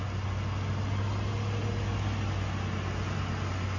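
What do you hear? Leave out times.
Heavy diesel engine of earthmoving machinery running steadily with a deep drone, its pitch shifting slightly as it works.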